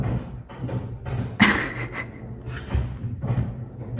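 Printer running by itself while it updates: a low steady hum with irregular mechanical clicks and whirring bursts, the loudest about one and a half seconds in.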